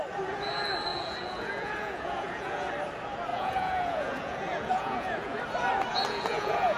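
Arena crowd of many voices shouting and calling over one another, with a faint steady high tone coming in twice.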